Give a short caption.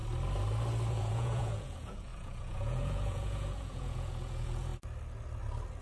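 Loud, steady engine sound with a low running drone and mid-pitched tones, changing abruptly in character a few times.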